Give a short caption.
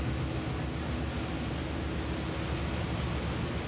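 Steady wind rushing over the microphone together with sea and wake noise, with a low steady ship's engine hum underneath.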